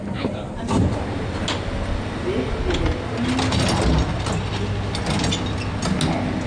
Soundscapes > Urban
between trains still
Openning door between trains in NYC, rattle of chains, door closing. Recorded using a Zoom H4n Pro.
train, subway, mta